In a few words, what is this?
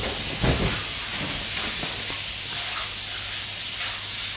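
hiss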